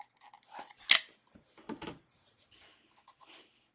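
A 2018 National Treasures football card box being opened by hand: one sharp click of cardboard about a second in, then lighter clicks and the rub of cardboard sliding as the box is worked out of its sleeve.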